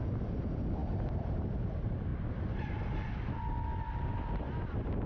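Heavy wind buffeting the microphone of a camera on a road bike travelling at around 30 mph, a steady rushing rumble. About three seconds in, a steady high-pitched tone sounds for roughly two seconds.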